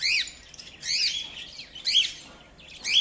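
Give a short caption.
Caged pet parrots, mainly cockatiels, calling.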